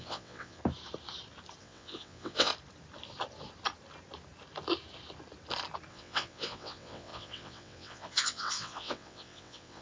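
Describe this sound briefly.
Close-miked chewing and crunching of a mouthful of peas, greens and grilled chicken, with irregular sharp clicks of a fork on the plate.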